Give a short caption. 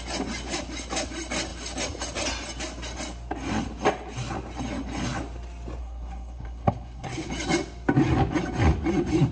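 Farrier's hoof rasp filing a horse's hoof: quick, rhythmic strokes of steel across hoof horn, in several runs with short pauses between them.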